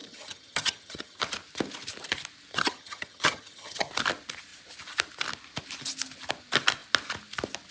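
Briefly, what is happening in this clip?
A deck of tarot cards shuffled by hand.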